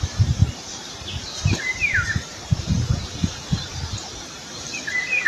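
A songbird gives two short whistled calls about three seconds apart, each a quick phrase with a falling slur. Irregular low rumbling bumps, the loudest sound, come and go under them through the first two thirds.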